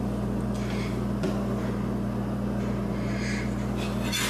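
Soft, quiet sounds of floured hands working bread dough on a counter over a steady low room hum, with a faint tap about one and a half seconds in and a brief hiss near the end.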